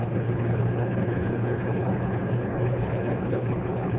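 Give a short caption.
Race truck's engine heard from inside the cab, running steadily at low speed.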